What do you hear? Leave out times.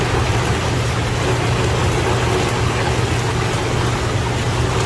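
Steady rain falling.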